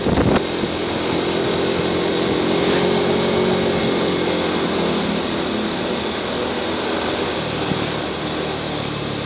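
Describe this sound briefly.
Motor scooter engine running steadily while riding along a street, with wind rushing over the microphone.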